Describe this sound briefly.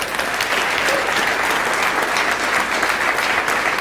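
Audience applauding.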